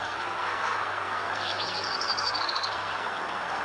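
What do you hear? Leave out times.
Songbirds singing in a dawn chorus: many short, overlapping high trills and chirps over a steady hiss, with a faint low hum underneath.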